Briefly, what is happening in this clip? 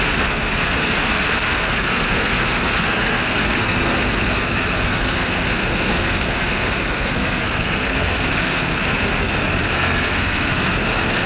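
Heavy thunderstorm rain and wind beating on a car driving at highway speed, heard from inside the cabin: a loud, steady rush of rain on the windshield and roof mixed with tyre noise on the wet road.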